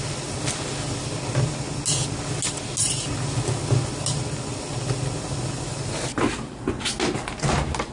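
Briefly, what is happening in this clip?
Metal chopsticks clicking against a pan of boiling instant noodles, with a steady low hum underneath.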